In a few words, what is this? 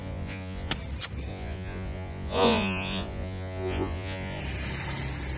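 cricket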